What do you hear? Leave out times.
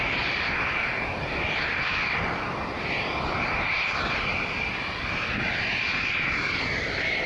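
Mitsubishi F-2B fighter's single F110 turbofan running as the jet taxis: a steady high whine over a low rumble.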